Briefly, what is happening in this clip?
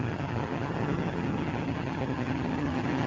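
Caterpillar 336D hydraulic excavator running under working load: a steady, loud diesel drone.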